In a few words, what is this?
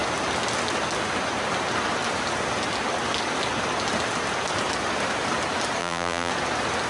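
rain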